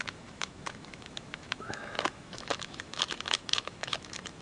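Foil trading-card pack being torn open and crinkled by hand: a run of quick, irregular crackles.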